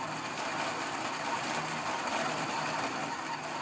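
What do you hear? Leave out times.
Power drill running steadily with a hole saw cutting into a metal panel.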